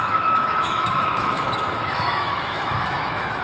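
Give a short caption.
Volleyball rally echoing in a large hall: scattered sharp ball contacts, bounces and shoe squeaks on the court over a steady murmur of players' and spectators' voices.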